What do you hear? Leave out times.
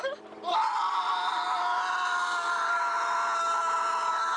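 A person screaming in a car: a couple of short high cries.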